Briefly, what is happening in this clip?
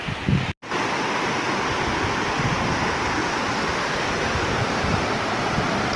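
River water rushing over rocks in a shallow rapid, a steady noise.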